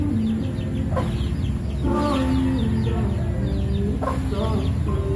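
A flock of young chicks peeping in many short, quick, falling chirps, with a hen clucking low underneath; faint overall, with two sharp ticks, about a second in and about four seconds in.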